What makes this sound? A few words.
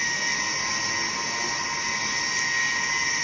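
machine hum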